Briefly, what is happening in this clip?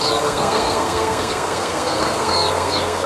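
Banded stilts calling: many short, high, clipped notes from the flock.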